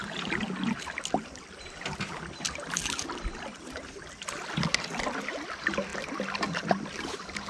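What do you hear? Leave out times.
River water rippling and lapping against a drifting raft, with small irregular splashes and clicks.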